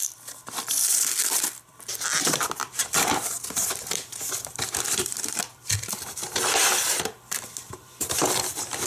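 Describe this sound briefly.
Cardboard toy box being cut and torn open and its cardboard packaging handled, in irregular bursts of tearing and rustling.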